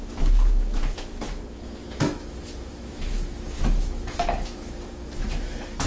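Scattered light knocks and clicks with a few low thuds, from things being handled and set down on a work surface, over a faint steady hum.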